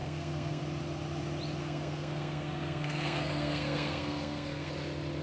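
A work truck's engine running steadily at a constant pitch. About two and a half seconds in, a rougher mechanical noise joins it for a couple of seconds.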